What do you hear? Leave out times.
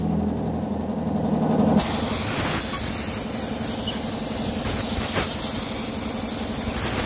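Compressed air hissing from a hand-held air blow gun as it blasts iron dust out of an electric-bike hub motor's magnet ring. The blast stops briefly several times.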